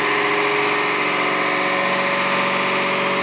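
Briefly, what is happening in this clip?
Dodge Challenger SRT-8's V8 engine running steadily at low revs, close to idle, on a chassis dyno.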